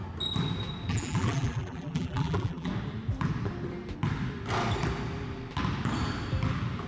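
Basketballs bouncing repeatedly on a hardwood gym floor, each bounce echoing in the large hall, with a few short high squeaks.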